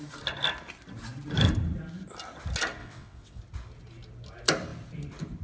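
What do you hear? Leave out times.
Hand-handling noises from a 15,000-lb Dexter trailer axle hub as parts are worked into it: a few scattered sharp knocks and clicks.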